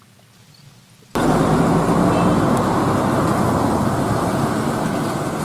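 Road traffic noise dominated by a heavy diesel truck running along the road, a steady rumble that starts suddenly about a second in and eases slightly toward the end.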